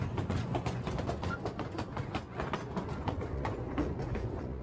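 Train running along the track: a steady low rumble with a rapid, irregular clatter of wheels over the rails.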